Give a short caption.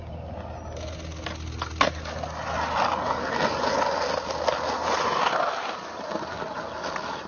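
Skateboard wheels rolling over rough concrete.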